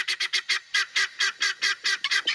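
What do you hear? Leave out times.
Several helmeted guineafowl calling.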